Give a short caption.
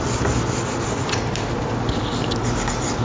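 Whiteboard being wiped clean with an eraser: a steady rubbing with a few light clicks.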